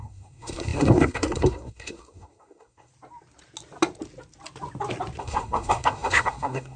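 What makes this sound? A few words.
chicken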